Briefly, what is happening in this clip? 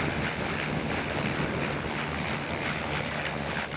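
Electric radio-controlled helicopters in flight: rotor blades whooshing over the whine of their electric motors, the pitch sliding up and down as they manoeuvre.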